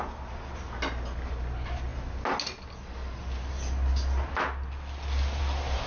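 A spatula and frying pan knocking: three sharp clacks and a fainter one, a second or two apart, as a crepe is loosened and turned in the pan. A low steady hum runs underneath.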